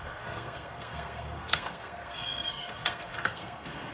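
A cat's short, high meow about halfway through, with a few light clicks and taps as a small circuit board is handled against a cardboard box.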